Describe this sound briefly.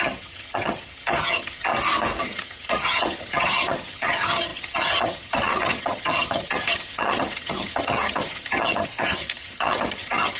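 Metal spatula scraping and clinking against a metal kadai, stirring a dry-fried mix of chopped snake gourd, with a light sizzle underneath.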